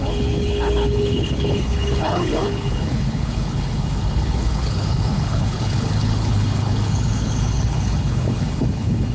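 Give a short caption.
Steady low rumble of a moving bus's engine and road noise heard inside the passenger cabin, with passengers' voices over it.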